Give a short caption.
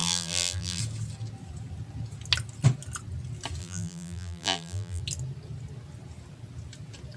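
Metal fork scraping and clinking on a ceramic plate while cutting into a soft slice of chocolate cake.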